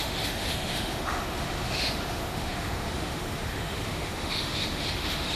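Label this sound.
birds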